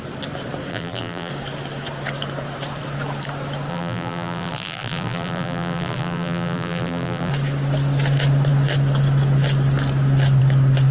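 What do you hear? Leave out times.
Someone biting into and chewing a sandwich: scattered small crunches and mouth clicks.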